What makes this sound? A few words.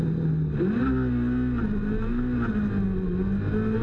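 car engine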